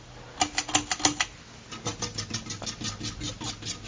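Emerson 1895 Series ceiling fan running, its motor giving a low hum under a faint, steady run of light ticks, several a second, starting just under a second in.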